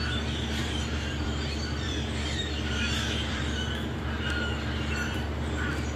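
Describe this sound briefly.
A large flock of birds calling in the treetops: a dense, overlapping chorus of short chirps and calls, over a steady low hum.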